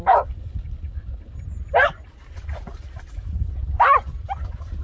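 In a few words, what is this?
dog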